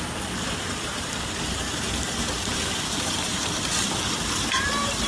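Steady hiss of splash-pad water jets and fountains spraying onto shallow water, with one sharp click near the end.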